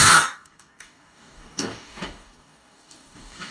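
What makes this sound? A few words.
air blow gun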